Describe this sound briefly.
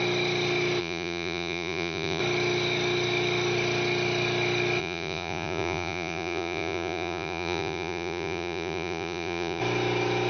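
CNC vertical milling machine with a 3.7 kW AC spindle.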